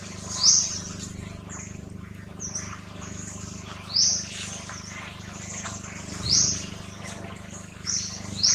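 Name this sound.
bird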